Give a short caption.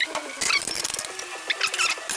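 A large metal spoon stirring soup in an aluminium pot, scraping with short squeaks and clinking sharply against the pot several times.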